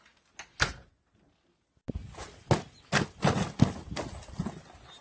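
A door knocks twice as it is handled. About two seconds in, the sound opens onto the outdoors: irregular footsteps and thumps, about three a second, on a concrete walk.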